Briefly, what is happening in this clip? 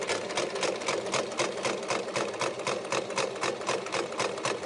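Industrial shoe sole-stitching machine sewing through a sole with heavy thread.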